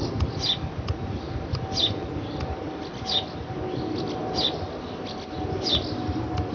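A bird repeating a short, high, downward-sliding chirp about every second and a half, over the steady low rumble of a Boeing 777-300ER jet airliner passing overhead.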